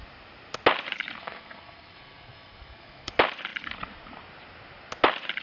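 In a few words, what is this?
pistol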